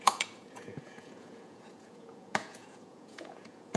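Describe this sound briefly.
Handling of homemade slime and a fork on a paper plate: a few separate sharp clicks and taps.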